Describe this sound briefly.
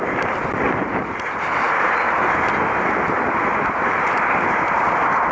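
Steady rushing noise of riding a bicycle on tarmac, heard on the rider's camera.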